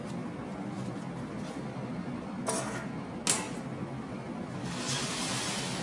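Two light clicks about a second apart as a plastic utility knife is picked up and set down on the tabletop. About a second later comes a second or so of stiff paper rustling as a paper shopping bag is slid across the table. A low steady room hum runs underneath.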